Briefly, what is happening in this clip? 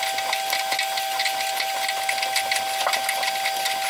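Small metal lathe running with a steady whine while a threading die cuts a thread on a medium-carbon steel rod, giving irregular scraping and clicking.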